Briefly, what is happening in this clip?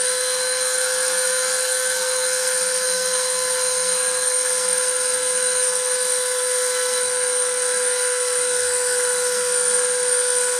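Dremel rotary tool spindle spinning up to about 30,000 RPM.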